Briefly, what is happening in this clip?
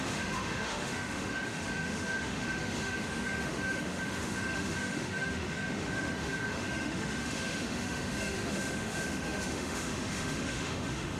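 Freight train of covered hoppers and tank cars rolling past a grade crossing: a steady rumble and clatter of wheels on rail. A thin, steady high tone sits above it.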